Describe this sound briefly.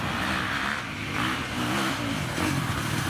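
Enduro dirt bike engines revving hard, the pitch rising and falling with the throttle as the bikes climb rough rocky trail.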